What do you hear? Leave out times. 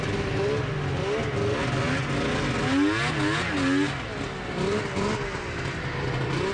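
Two-stroke snowmobile engine running under throttle on a trail, its revs wavering up and down.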